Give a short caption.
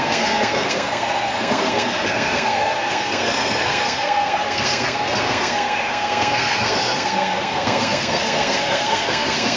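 A long container freight train's wagons rolling past, wheels clicking and rumbling steadily on the rails, with a few brief high-pitched wheel squeals.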